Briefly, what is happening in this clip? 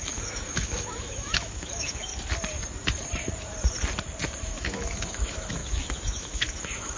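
Footsteps on a stone path, irregular faint knocks and scuffs, over a steady high-pitched buzz of insects.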